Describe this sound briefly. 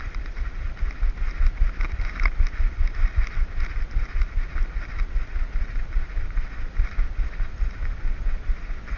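A harness-mounted action camera on a walking dog, rubbing and knocking against the harness with each step, with a steady rustle throughout.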